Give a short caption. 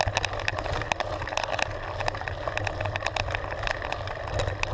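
Mountain bike ridden along a gravel forest trail, heard from a camera mounted on the bike: a steady rush of tyre and wind noise over the mic.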